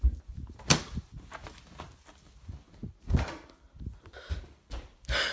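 Scattered knocks and low thumps with one sharp click about half a second in, from a phone being picked up off a tiled floor and carried, ending in a short rush of handling noise.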